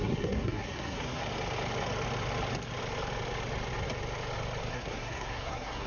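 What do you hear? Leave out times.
Scania P450 truck's diesel engine idling steadily.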